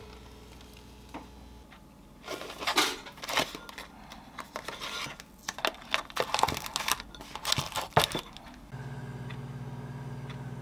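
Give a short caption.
Home cooking sounds: cookware and utensils clinking and knocking in short, irregular clatters.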